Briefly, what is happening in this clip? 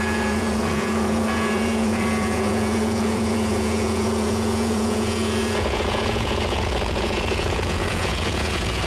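Loud live hardcore punk band, electric guitar and bass through amplifiers, heavily distorted on the camera microphone.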